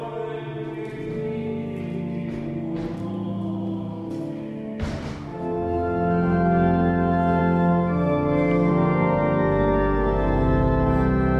Saint Havel Church
Founded in the 13th century it was one of the four Old Town parish churches. It was an important centre of the reformation movement and Jan Hus and Jan of Nepomuk also preached here. In the chapel, there is a tomb of the well-known Bohemian Baroque artist Karel Škréta. Since the middle ages Pragues best-known market has been held in Havelská Street
Prague, Czech Republic, January 2011